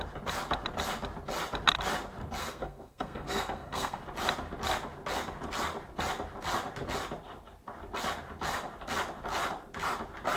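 Socket ratchet clicking in quick, steady runs, about four strokes a second with a couple of short pauses, as a mounting bolt is snugged down through a long extension.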